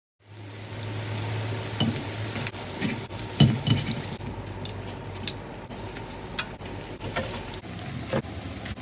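Spring rolls sizzling faintly in shallow oil in a frying pan, with scattered clicks and taps of wooden tongs and chopsticks turning them.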